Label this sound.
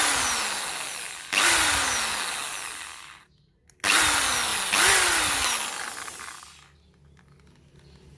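electric drill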